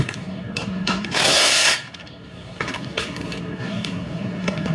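A cordless drill-driver runs in one short burst about one and a half seconds in, driving out a body-panel screw on a scooter, among scattered light clicks and taps of tools and plastic panel parts. A low steady hum sits underneath.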